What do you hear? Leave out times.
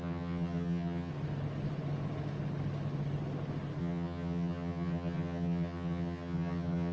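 Indesit IDC8T3 8 kg condenser tumble dryer running mid-cycle: a steady motor hum with the even rumble of the turning drum and fan, unchanging throughout.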